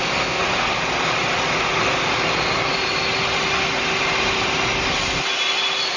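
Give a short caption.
DMC DL8T CNC turning lathe running under power, with its turret moving: a steady machine noise with a held tone.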